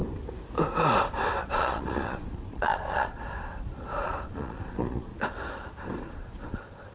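A man breathing hard in ragged gasps, one short breath after another, with a few brief voiced moans among them.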